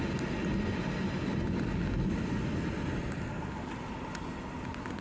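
Freight train of tank wagons rolling past, a steady low rumble of wheels on rail with a few sharp clicks, easing off slightly over the last seconds.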